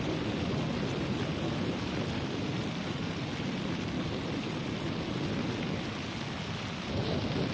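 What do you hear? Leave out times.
Wind buffeting the microphone.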